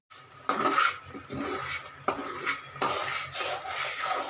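Flat metal spatula scraping and stirring a thickening milk-and-jaggery mixture against the bottom and sides of a metal kadai, in irregular strokes. It is milk being reduced to khoa, kept moving so it does not stick as it thickens.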